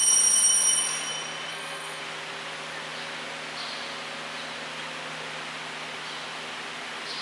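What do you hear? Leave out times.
Altar bells rung at the elevation of the host during the consecration of the Mass.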